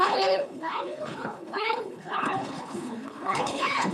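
Young children's voices chattering and calling out indistinctly, several short high-pitched phrases one after another.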